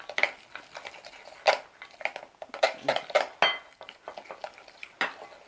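A metal utensil stirring thick flour batter in a glass mixing bowl, clinking and scraping against the glass in quick, irregular strokes.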